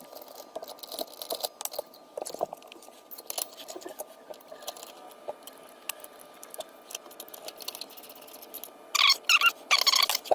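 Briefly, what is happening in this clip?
Small metal tools and fittings clicking, clinking and scraping during bench work on a turbocharger's wastegate actuator arm.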